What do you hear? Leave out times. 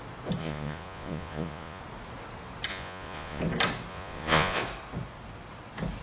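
Irregular knocks, clicks and clunks of hand work on wooden aircraft landing gear.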